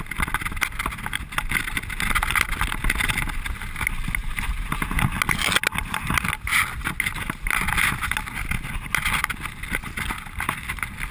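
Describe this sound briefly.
Mountain bike descending a rough dirt and rock trail, heard from a camera mounted on the rider: a constant rush of wind on the microphone, with frequent sharp clattering knocks as the tyres and bike frame hit rocks and ruts.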